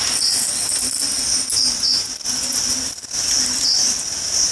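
Crisp fried potato shreds scattered by hand onto noodles on a glass plate, with a few faint light ticks about two seconds in. A steady, high-pitched, insect-like chirring runs underneath.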